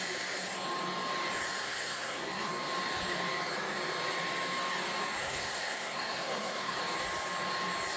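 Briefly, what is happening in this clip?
Dyson V6 Absolute cordless stick vacuum running steadily with its small hard-floor head on a laminate floor: a steady high whine over a rushing airflow.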